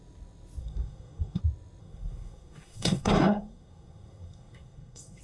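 Handling of a plastic-wrapped bowl on a refrigerator shelf: a few light knocks, then a loud double knock with a short ring about two and a half seconds in, and a brief rustle near the end.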